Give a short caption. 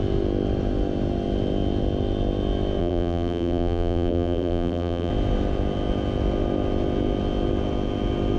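Small motorcycle engine running steadily while being ridden, its pitch shifting only slightly.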